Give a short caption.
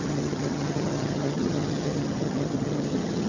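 Steady rushing noise of wind and sea, with wind buffeting the microphone.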